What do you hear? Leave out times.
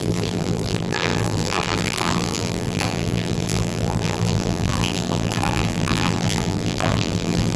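Spoons and chopsticks clinking against ceramic bowls and dishes, a scattering of separate sharp clinks.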